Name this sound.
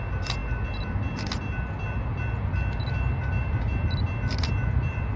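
train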